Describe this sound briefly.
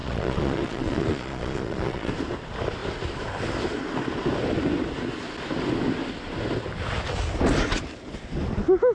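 Wind rushing over the microphone, with the hiss of a snowboard sliding on snow during a downhill run.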